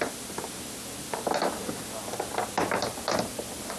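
Wooden Cuisenaire rods clicking and clattering as they are picked up, knocked together and set down on a table: a string of light, irregular clicks, thickest from about a second and a half to three and a half seconds in.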